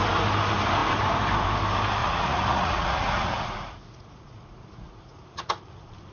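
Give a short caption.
Road traffic.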